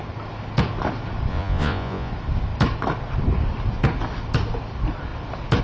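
Basketball bouncing on a concrete driveway as it is dribbled between the legs: about a dozen sharp bounces, unevenly spaced.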